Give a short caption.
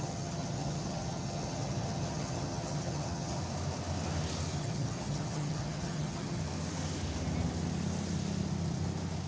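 Rice combine harvester's engine and threshing machinery running steadily as it cuts standing ripe paddy, with a few brief clicks.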